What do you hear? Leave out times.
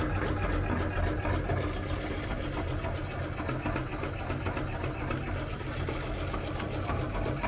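Motor-driven meat grinder running steadily, its auger crushing Orbeez water beads through the cutting plate.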